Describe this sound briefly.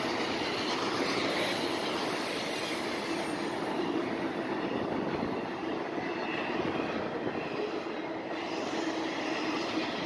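Freight train flatcars rolling past close by: steady noise of steel wheels on rail, with faint high wheel squeal.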